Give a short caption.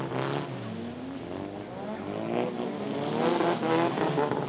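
Drift cars' engines revving hard up and down as they slide through corners on wet tarmac, the pitch sawing with each stab of the throttle.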